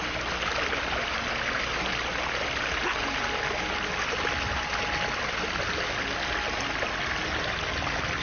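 Small mountain stream trickling steadily over gravel into the edge of a lake, with one short click a little over two and a half seconds in.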